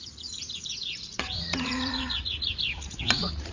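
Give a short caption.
Tap water splashing over bullfrog meat being rinsed in a basin.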